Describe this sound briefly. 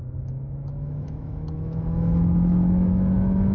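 A 2020 Volkswagen Golf VIII's 1.5 TSI turbocharged four-cylinder petrol engine under full acceleration from a standstill, heard from inside the cabin. The engine note climbs through each gear.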